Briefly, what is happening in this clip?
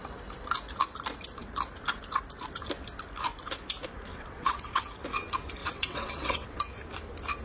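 Chopsticks clicking and scraping against a porcelain bowl as rice porridge is shovelled into the mouth, with chewing between.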